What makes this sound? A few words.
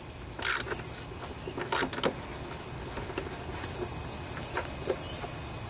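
socket wrench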